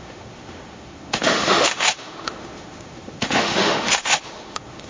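Remington 887 12-gauge pump-action shotgun fired twice, about two seconds apart, with a ringing tail after each blast. Each shot is followed by two quick clacks of the pump being racked to chamber the next shell.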